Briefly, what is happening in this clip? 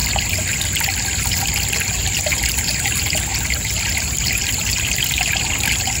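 Shallow stream trickling steadily over rocks.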